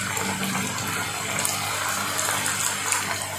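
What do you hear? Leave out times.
Breadcrumb-coated potato cheese balls deep-frying in hot oil: a faint, steady sizzle with fine crackling.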